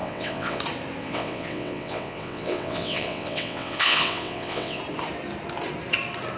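Eating sounds: small crunches and mouth clicks of chewing, with one loud, sharp crunch about four seconds in as a piece of crisp papad is bitten.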